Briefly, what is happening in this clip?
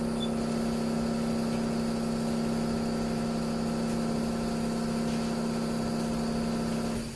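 Hydraulic power unit of a multi-platen hot press for rubberised coir sheets running with a steady hum.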